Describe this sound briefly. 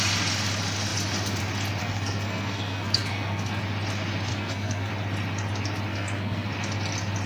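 Eggplant omelette (egg and eggplant mixture) frying in oil in a pan on a gas burner.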